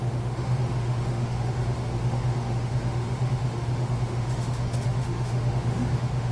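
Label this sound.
machine hum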